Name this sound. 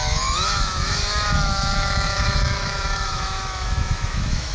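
model plane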